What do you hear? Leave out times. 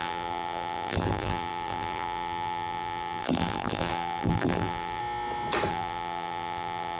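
1995 Mercedes-Benz R129 SL's electro-hydraulic soft top closing: a steady hum from the hydraulic pump runs under about ten clunks as the top's frame, rear section and latches move and seat.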